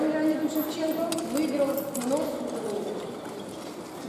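A person's voice with drawn-out, wavering pitched sounds, fading out about halfway through.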